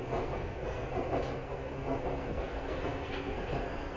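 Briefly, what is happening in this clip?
Meitetsu electric train running, heard from inside the driver's cab.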